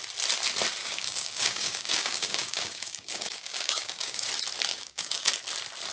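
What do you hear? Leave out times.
Plastic packaging crinkling and rustling as it is handled and unwrapped.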